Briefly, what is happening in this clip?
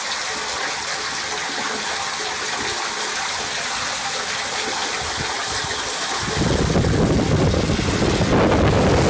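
Stormwater running down into a street drain beneath a cast-iron grate, a steady rush of falling water.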